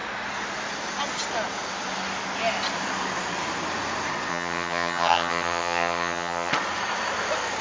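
City street traffic: a steady rumble of passing vehicles, with a deeper low hum about four and a half seconds in. Brief snatches of voices break through now and then.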